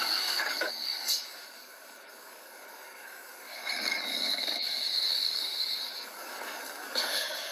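A sleeper's snoring: two long, rasping breaths about four seconds apart, thin-sounding because it is recorded off a screen's speakers by a phone.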